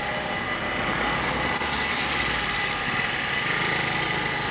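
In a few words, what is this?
level crossing bell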